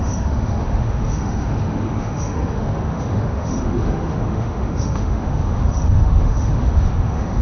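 Small birds chirping in many short, high notes, over a steady, uneven low rumble.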